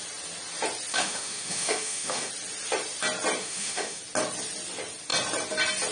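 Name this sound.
spatula stirring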